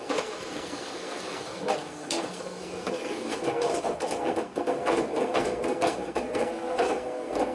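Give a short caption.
Apple StyleWriter inkjet printer printing a test page: a steady hum with a few separate clicks as the paper is drawn in.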